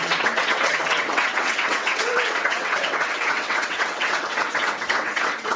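A roomful of people applauding, dense clapping that thins out near the end.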